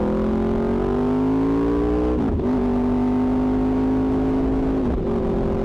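Motorcycle with an SC Project aftermarket exhaust accelerating, its engine note rising for about two and a half seconds, then dropping sharply as it shifts up and holding a steady pitch while it cruises.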